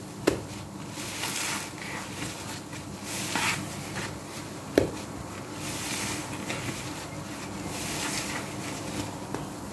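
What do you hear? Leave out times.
Soapy sponges squeezed by hand in a tub of thick laundry-liquid suds.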